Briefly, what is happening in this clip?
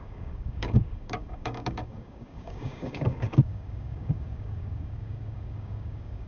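A quick run of sharp knocks and clatters as fishing gear is handled in a small boat.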